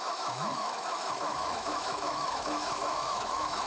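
Starter motor cranking a homemade inline-six built from two Lada four-cylinder engines. It turns the engine over steadily, but the engine doesn't fire, which the crew puts down to low compression from dry cylinder walls.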